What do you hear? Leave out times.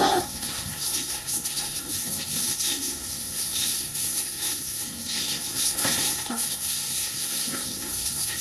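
Young pigs squealing and grunting while being washed.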